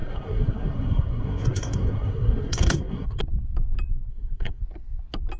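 Combine harvester running with a steady low hum that cuts off abruptly about halfway through. It is followed by a string of irregular sharp clicks and light metallic rattles.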